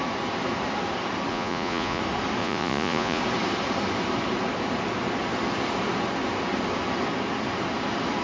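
Steady rushing noise with no distinct calls or knocks.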